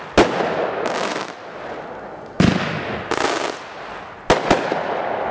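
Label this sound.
firework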